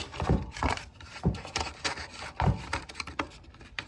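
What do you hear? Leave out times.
Handling noises as a space heater's plastic housing and power cord are moved and fitted together: a series of light clicks and knocks with rustling and rubbing between them.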